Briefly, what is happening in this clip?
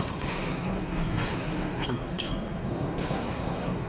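A few sharp clicks and clacks of cable connectors and clips being pressed into place by hand on an engine.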